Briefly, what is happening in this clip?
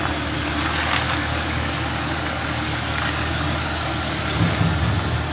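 Jeep Gladiator crawling slowly over a rough off-road trail: the engine runs low and steady, with a few short knocks and rattles from the truck.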